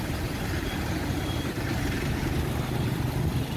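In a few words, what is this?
fire truck engine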